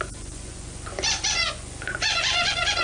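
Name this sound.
squeak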